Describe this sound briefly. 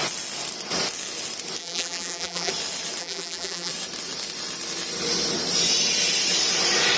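MIG welding arc crackling and sizzling steadily as a test weld is run.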